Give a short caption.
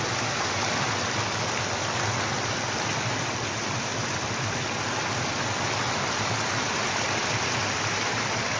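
Floodwater pouring over the lip of a small concrete weir and churning over rocks below.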